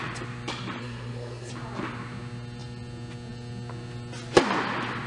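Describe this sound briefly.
Tennis racket strikes on the ball.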